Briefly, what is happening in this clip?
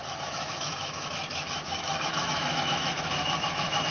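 Squarebody Chevrolet pickup's engine running as the truck drives past, growing louder as it approaches.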